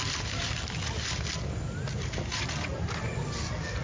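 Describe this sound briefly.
Metal spatula scraping and lifting banana-leaf fish parcels on a hot pan.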